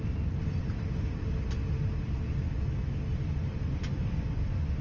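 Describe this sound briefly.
Steady low rumble of airliner cabin noise as an Airbus A350-1000 taxis after landing, its Rolls-Royce Trent XWB engines at idle, with a steady hum running through it.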